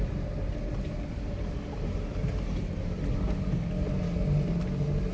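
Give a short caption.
Car driving slowly on a rutted dirt road, heard from inside the cabin: a steady low rumble of engine and tyres.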